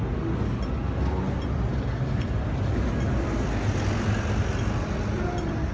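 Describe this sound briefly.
City street traffic: a steady rumble of vehicles, with a double-decker bus passing close.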